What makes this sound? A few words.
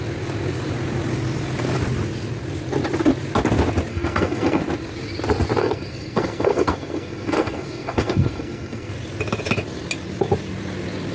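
handling noise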